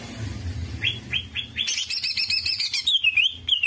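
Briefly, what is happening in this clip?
Caged green leafbird (cucak ijo) singing vigorously.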